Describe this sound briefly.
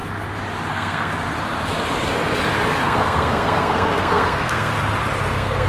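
A vehicle passing on a wet street.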